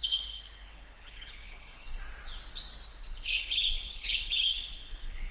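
Songbirds chirping and singing: a steady run of quick, high whistled notes, each sliding down in pitch.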